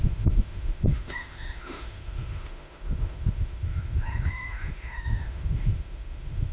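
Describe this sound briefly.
Wind buffeting the microphone in uneven gusts.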